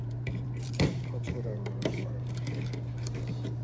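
Small metal clicks as a bit and socket are fitted into a Husky 15-in-1 multi-bit nut driver: a sharp click about a second in, a lighter one near two seconds and a few faint ticks, over a steady low hum.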